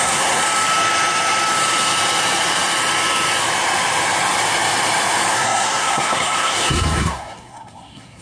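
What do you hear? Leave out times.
Hand-held hair dryer blowing steadily, a high whine running through its rush of air.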